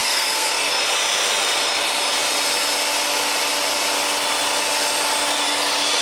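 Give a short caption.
Electric rotary polisher running steadily with its pad pressed on a ceramic floor tile: an even motor whine over the rubbing of the pad on the tile as scratches are polished out of the tile surface.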